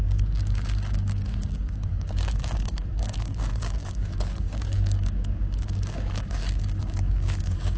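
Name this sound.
plastic wrapper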